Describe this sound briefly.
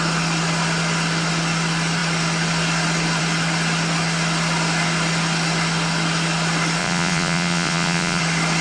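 A small electric blower runs steadily with a low hum underneath.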